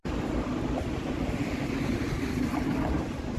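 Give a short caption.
City street ambience.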